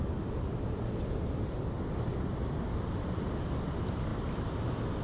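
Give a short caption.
Steady, even rush of water pouring over a low-head dam spillway, with no breaks or changes.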